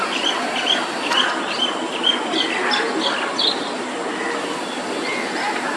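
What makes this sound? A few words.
birds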